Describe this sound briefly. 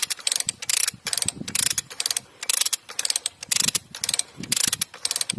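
Ratchet pawl of a hand-operated lever hoist (lever block) clicking as the lever is worked back and forth, hauling the chain in to tension a wire-mesh fence.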